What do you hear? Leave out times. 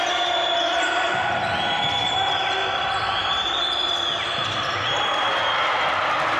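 Live basketball play in a large gym: a ball dribbling on the hardwood court while players and coaches shout.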